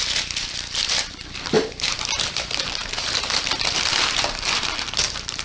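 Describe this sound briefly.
Clear plastic packaging crinkling and rustling as it is handled, with a few light clicks.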